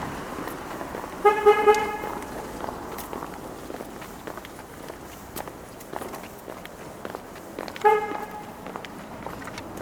a woman walks through a narrow street at the time of shops closure: doors are locking and rolling shutters closing with their noisy crack
2 November, ~19:00